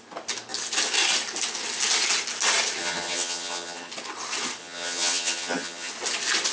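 Wrapping paper crackling and tearing as a present is unwrapped, in a dense run of irregular rustles, with a short burst of voice near the end.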